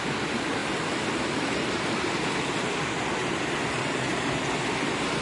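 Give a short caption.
Water rushing steadily through a channel between concrete blocks, a constant noise like a small waterfall.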